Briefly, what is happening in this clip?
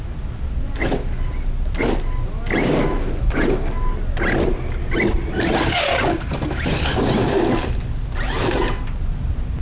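Redcat Landslide 4S electric RC monster truck driving, its motor whining on and off, with several short loud bursts of clatter and scrabbling as it throttles and bumps over the dirt.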